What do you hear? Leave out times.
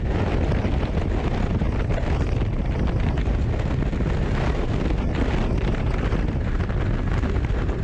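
Steady wind buffeting on the microphone, with tyre and road rumble, from a BMW C Evolution electric scooter riding at road speed.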